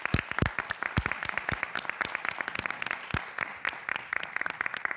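Audience applauding: a steady patter of many hands, with a few louder claps close by in the first second or so.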